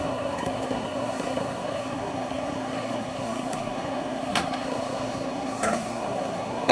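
Glass chamber cylinder of a sputter coater handled and set back onto its metal base, giving a few light knocks of glass on metal, three close together near the end. A steady hum runs underneath.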